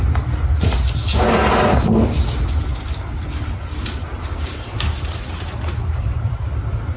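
Leaves rustling as a hand brushes through potted orchid foliage: one brief rustle about one and a half seconds in, ending in a soft knock, then faint scattered ticks over a low rumble of handling.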